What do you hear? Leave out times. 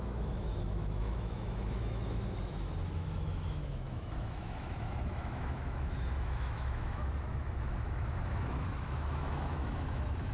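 Low, steady running of bus engines.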